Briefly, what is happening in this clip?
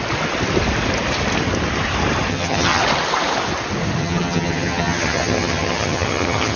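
Shallow surf washing in over sand, the foaming water swelling louder a few times as waves come in, with wind buffeting the microphone.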